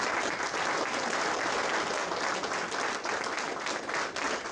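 A crowd applauding: many hands clapping together in a dense patter that slowly eases off toward the end.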